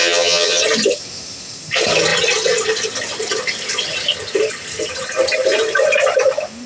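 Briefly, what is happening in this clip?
Rice-rinsing water poured from a steel bowl into a steel bucket.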